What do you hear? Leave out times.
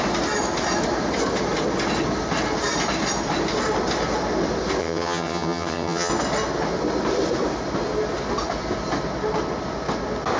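Class 319 electric multiple unit running past, its wheels clicking over the rail joints above a steady rumble.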